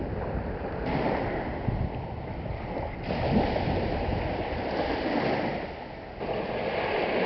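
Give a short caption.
Small Black Sea waves breaking and washing up a sandy, shell-strewn beach.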